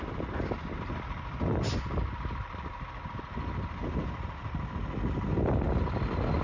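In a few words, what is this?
backup alarm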